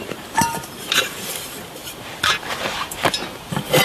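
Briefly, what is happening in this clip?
Metal camp cookware being handled and set down: a stainless steel lidded pot and the nesting steel sections of a Lixada wood gas stove clinking and rattling against each other, in many short knocks, some with a brief metallic ring. Canvas bag rustling between the clinks.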